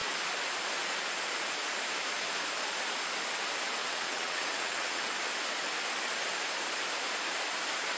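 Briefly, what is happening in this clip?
A 75-ton-class kerosene–liquid-oxygen rocket engine firing steadily on a test stand, heard as a loud, even hiss with no low rumble.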